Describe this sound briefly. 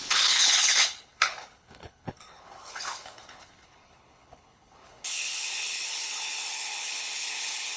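Angle grinder grinding the steel frame tubing of a motorcycle.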